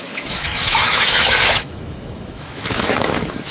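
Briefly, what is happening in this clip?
Raw potato sticks dropped into a bowl of water with a splash.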